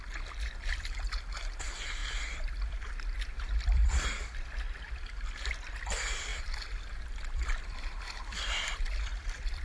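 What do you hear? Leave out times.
Seawater sloshing and splashing against a waterproof action camera held at the surface while swimming, with a low rumble underneath.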